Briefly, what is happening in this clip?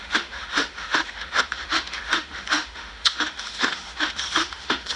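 Hard clear ice being chewed in the mouth.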